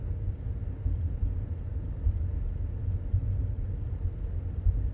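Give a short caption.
A steady low rumble with a faint steady hum above it, even throughout, with no distinct events.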